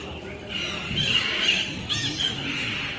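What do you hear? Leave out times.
Birds squawking, several short, harsh calls.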